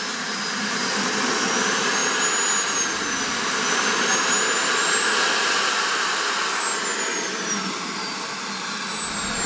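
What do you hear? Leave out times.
RC jet's gas turbine whining.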